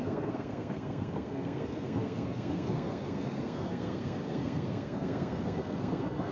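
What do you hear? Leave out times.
Steady wind rush buffeting the microphone of a phone carried on a moving two-wheeler, with road and engine noise blended underneath.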